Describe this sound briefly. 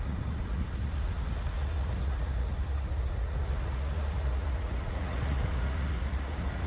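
Suzuki Vitara driving along at low speed: a steady low rumble of engine and tyres, with wind buffeting the microphone over it.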